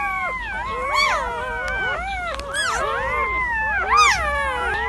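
Several newborn puppies whining and squeaking at once: high, thin cries that overlap and slide up and down in pitch without a break.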